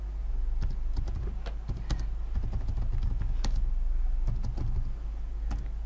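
Computer keyboard typing: a run of irregular keystrokes, over a steady low hum.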